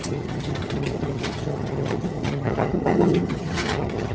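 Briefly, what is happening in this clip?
Kintetsu 9820-series electric train running at speed, heard inside the car.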